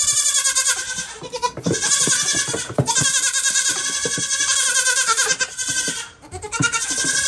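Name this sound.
goat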